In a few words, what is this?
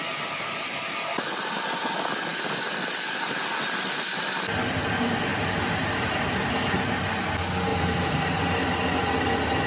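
lathe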